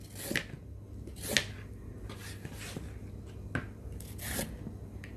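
Hand-held vegetable peeler scraping strips of skin off a raw carrot, a run of short strokes roughly a second apart.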